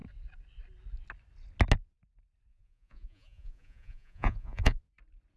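Sharp knocks on a stand-up paddleboard as it is bumped and handled at the water's edge, picked up loudly by a camera mounted on the board: a pair about one and a half seconds in, another pair a few seconds later and one more near the end. Quieter sloshing of shallow water between the knocks.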